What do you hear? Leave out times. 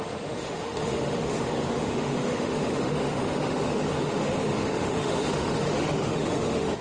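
Fire apparatus engine running steadily.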